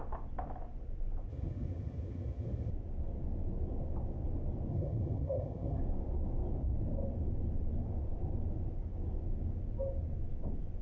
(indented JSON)
{
  "title": "Gaigaliai, Lithuania, old watertower",
  "date": "2021-02-16 16:25:00",
  "description": "old watertower covered with frozen water and icicles. mild wind. recorded with geophone. very quiet tower - I had to boost sound a little bit...",
  "latitude": "55.60",
  "longitude": "25.60",
  "altitude": "142",
  "timezone": "Europe/Vilnius"
}